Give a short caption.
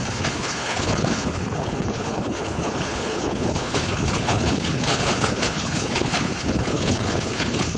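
Passenger train running at speed, heard through an open coach window: a loud, steady rumble of wheels on the rails with occasional clacks.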